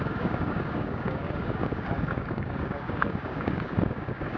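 Wind buffeting the microphone of a moving road vehicle, over the vehicle's low running noise, with a few short rattles and clicks.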